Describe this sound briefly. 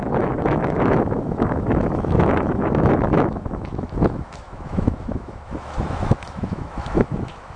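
Wind rumbling on an outdoor microphone, with scattered knocks and scuffs from handling and walking.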